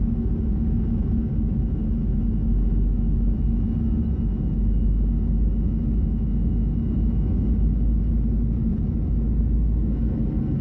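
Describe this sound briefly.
Boeing 737-300's CFM56 turbofan engines at takeoff thrust, heard from inside the cabin as a loud, steady drone with whining tones.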